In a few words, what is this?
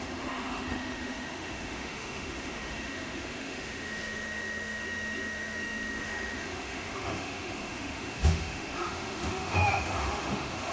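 CNC lathe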